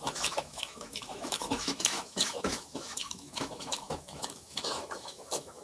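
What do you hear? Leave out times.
People chewing mouthfuls of rice and dal eaten by hand, close-miked: a steady stream of short wet clicks and smacks.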